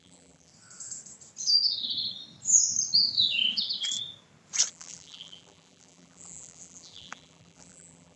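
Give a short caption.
A small songbird singing in bursts of high, quick notes.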